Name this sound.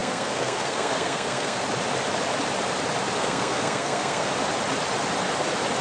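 stream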